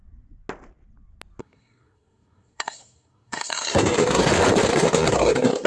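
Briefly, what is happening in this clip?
A 1000-wala firecracker string going off packed inside a pressure cooker: long runs of rapid, dense crackling bangs.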